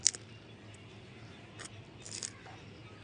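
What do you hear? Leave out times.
Raw green chilli being bitten and chewed.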